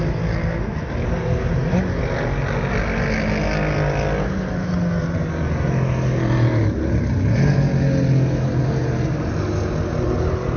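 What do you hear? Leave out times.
Classic cars lapping a high-speed banked track, several passing in turn, each engine note rising as it approaches and falling away as it goes by.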